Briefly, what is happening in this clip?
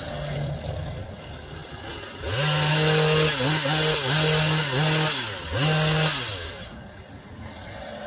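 Gas hedge trimmer engine revving under throttle while cutting a hedge.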